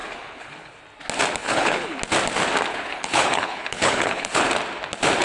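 Aerial fireworks bursting: a loud bang at the start that fades away over about a second, then a rapid, continuous run of bangs and crackling from many shells.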